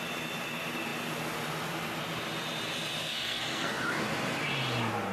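A 5-horsepower shop vac running steadily, its hose pressed onto the bike's seat tube to pull dental floss up through the frame. The motor's pitch drops near the end.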